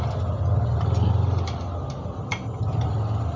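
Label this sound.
engine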